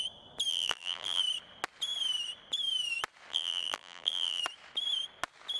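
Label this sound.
firework battery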